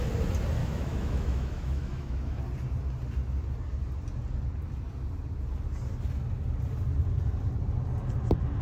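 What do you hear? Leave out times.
Steady low rumble of a passenger ferry's engines, heard from inside the cabin.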